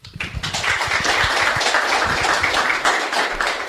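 Audience applauding, the clapping starting about half a second in.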